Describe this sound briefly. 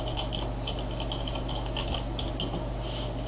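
Computer keyboard keys clicking in short, irregular runs as someone types.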